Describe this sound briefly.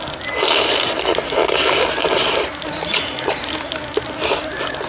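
Wooden chopsticks clicking and scraping against a clay pot while stirring dipping sauce.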